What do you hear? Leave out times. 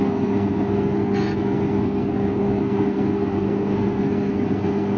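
Heavy diesel engines of a Vögele asphalt paver and the dump truck feeding it, running at a steady, unchanging speed with a constant hum.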